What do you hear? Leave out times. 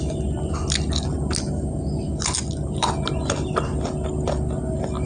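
Close-up crunching and chewing of firm unripe green mango slices dipped in thick rujak sauce, with irregular sharp crunches as the fruit is bitten and chewed. A steady low hum runs underneath.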